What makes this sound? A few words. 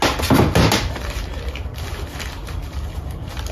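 plastic bag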